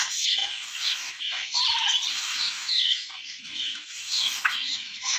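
Many birds chirping and calling at once: a dense chatter of high chirps, cut through every second or so by a short call that sweeps sharply downward.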